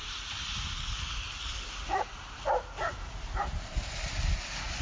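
A dog gives four short barks in quick succession about two seconds in, over a steady hiss and low rumble.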